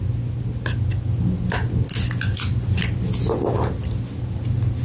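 Light plastic clicks and taps from handling an Amazon Echo Auto and its magnetic mount, scattered irregularly with faint rustling in between.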